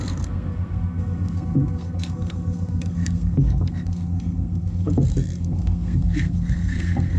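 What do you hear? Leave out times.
Spinning reel being cranked against a hooked fish from a fishing kayak: scattered clicks and knocks of the reel and gear over a steady low rumble of wind on the microphone and water around the hull.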